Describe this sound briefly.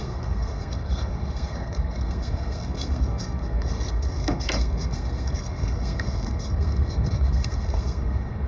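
A few short, crisp sounds of paper being handled, over a steady low hum.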